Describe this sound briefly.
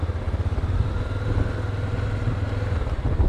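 Heavy wind noise on the microphone while riding a Honda XRE300 motorcycle, with its single-cylinder engine running steadily underneath.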